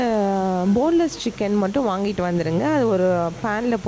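Speech: a person talking, with no other sound standing out.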